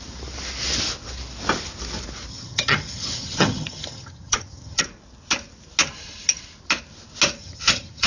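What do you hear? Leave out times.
Hammer blows on a steel bar or chisel set against a car's front drive shaft at the gearbox, knocking to drive the stuck shaft out past its retainer clip.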